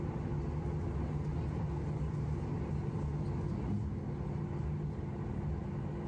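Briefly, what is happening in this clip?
Cabin noise aboard a Boeing 737 MAX 8 taxiing: its CFM LEAP-1B turbofan engines running at taxi power, a steady low hum with a few held tones and no change in level.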